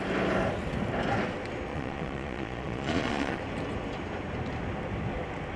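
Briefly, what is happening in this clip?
Steady outdoor rumble of vehicle traffic.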